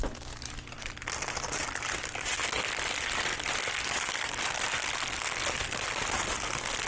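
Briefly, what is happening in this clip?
Small plastic bags of diamond-painting drills crinkling and rustling as they are handled and bundled up by hand.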